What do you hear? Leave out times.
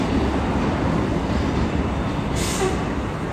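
City street traffic noise: a steady, dense low rumble of passing vehicles.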